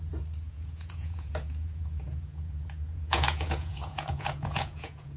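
Washi tape being handled on a paper journal page: scattered light clicks and taps, then a short crackly burst about three seconds in as a strip of tape is torn and pressed down onto the kraft paper.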